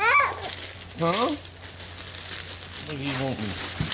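Wrapping paper crinkling and rustling as a child tears open a present, with two short high-pitched vocal sounds from a small child near the start and a lower voice near the end.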